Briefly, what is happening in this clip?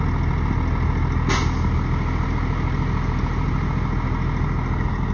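Diesel engine of heavy earthmoving machinery running steadily.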